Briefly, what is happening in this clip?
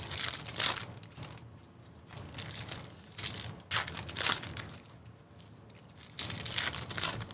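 Foil trading-card packs and the box's plastic wrap being torn open and crinkled by hand.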